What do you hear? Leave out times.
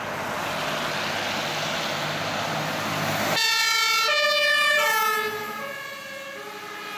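Fire engine passing on an emergency run.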